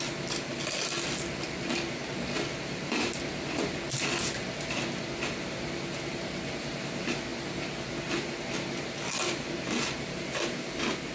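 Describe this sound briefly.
A person chewing a bite of thin-crust pizza close to the microphone: irregular short clicks and crunches from the mouth, over a steady low hum.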